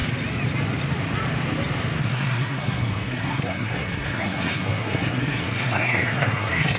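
Street crowd chatter, many voices at once, over a steady low engine hum from motorbikes, with a few sharp clicks every couple of seconds.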